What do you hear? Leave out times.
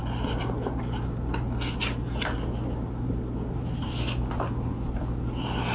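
Paper pages of a picture book being handled and turned: soft rustles and rubs.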